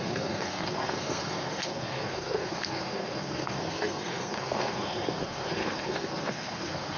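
Forest insects droning steadily at a high pitch, with two sharp clicks about a second apart near the start.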